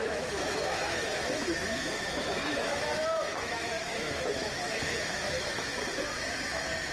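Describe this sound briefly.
Several people talking and calling out indistinctly, over a steady hiss.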